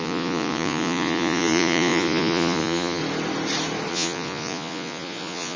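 Motor vehicle engine running with a steady hum that fades after about three seconds, over a constant hiss.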